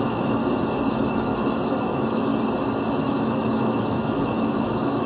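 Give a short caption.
Steady, even background hiss with a faint low hum, unchanging throughout.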